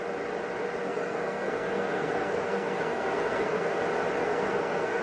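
Steady running hum of machinery, an even noise with a steady whine over it. Any wrench work on the fitting is lost under it.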